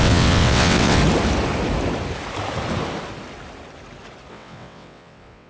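Sea surf with wind buffeting the microphone, loudest at first and fading gradually away to nothing.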